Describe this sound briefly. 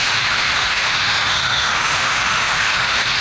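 Multiplaz 3500 water-vapour plasma torch hissing as it heats a cast-iron joint for brazing.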